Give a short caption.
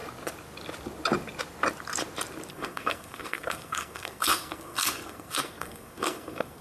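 A person chewing and biting food close to the microphone.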